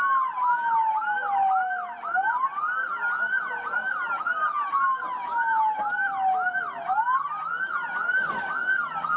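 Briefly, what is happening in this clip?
Two emergency-vehicle sirens sounding at once.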